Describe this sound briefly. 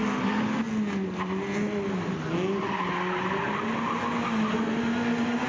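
Peugeot 106 rally car's four-cylinder engine revving up and down repeatedly through gear changes and lifts as it is driven hard.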